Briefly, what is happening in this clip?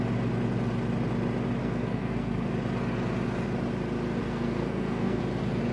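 Toro riding lawn tractor's engine running steadily at mowing speed while its deck cuts tall, thick grass.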